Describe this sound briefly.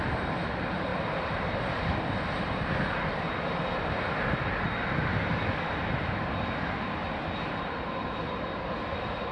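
Boeing 747-400 jetliner's four turbofan engines running steadily at taxi power: a dense jet rush with a thin high whine, slowly getting quieter as the aircraft turns away.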